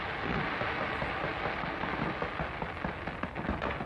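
Fireworks going off around a tower: a dense, continuous crackle of many small pops, with sharper bangs standing out now and then, the loudest about three and a half seconds in.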